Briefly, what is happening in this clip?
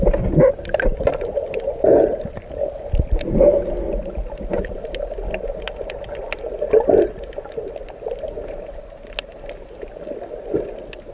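Underwater sound picked up through a camera's waterproof housing: a muffled, steady water hum.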